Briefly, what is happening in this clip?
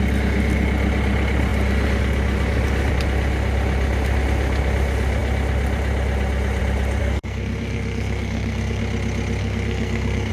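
Car engine idling steadily.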